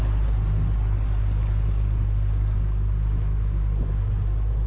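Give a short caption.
Mercury outboard motor running steadily at cruising speed, pushing a fishing boat across a lake, with a steady low hum and water rushing along the hull.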